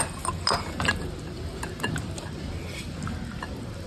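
Hands squeezing and rinsing pumpkin seeds in a bowl of water: two sharp wet squelches in the first second, then faint wet clicks and drips as the seeds are worked free of the pulp.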